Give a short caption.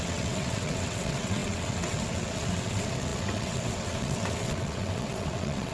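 A steady hiss with a low hum underneath, like a kitchen fan or a gas burner, running evenly throughout. A spatula clicks faintly a few times against a frying pan as a thick fish-bone curry is stirred.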